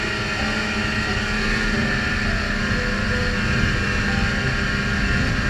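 Snowmobile engine running steadily at speed while riding, with a constant steady rush over it.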